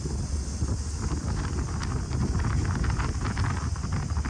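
Wind rushing and buffeting over the microphone of a moving motorcycle, a Bajaj Pulsar 220, with the bike's engine running underneath as it rides at speed.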